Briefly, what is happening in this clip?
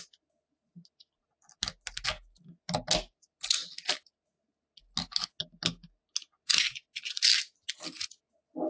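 Small neodymium magnet balls clicking and rattling against each other as a block of them is squeezed and shaped by hand and pressed between cards, in irregular bursts of clicks with short scraping sounds.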